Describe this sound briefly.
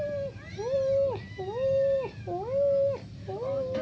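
Cats meowing, heard through a laptop speaker.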